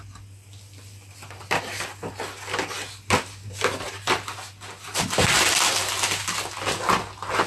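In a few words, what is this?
bubble wrap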